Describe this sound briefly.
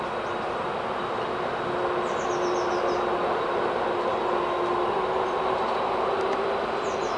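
Twin-engine jet airliner's turbofan engines running at low thrust as it taxis and turns onto the runway.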